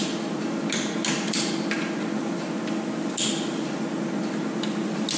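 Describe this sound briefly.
Hand ratchet wrench clicking in short irregular runs, with light metal tool clinks, as the flywheel housing bolts on a Detroit Diesel 3-53 are tightened and torqued down.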